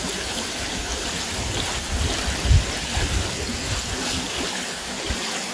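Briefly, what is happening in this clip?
Steady hiss of heavy rain, with a few brief low rumbles of wind on the microphone.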